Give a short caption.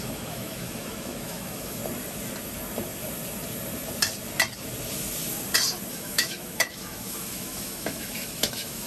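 Stir-frying in a wok over a gas flame: the food sizzles steadily while a metal spatula scrapes and clanks against the wok.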